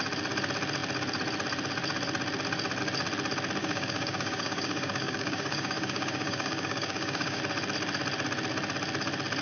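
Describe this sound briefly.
Film projector running with a steady mechanical clatter from its motor and film transport.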